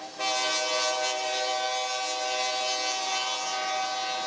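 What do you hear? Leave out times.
Diesel freight locomotive's multi-note air horn sounding a string of long blasts with a few short ones between them as the coal train approaches.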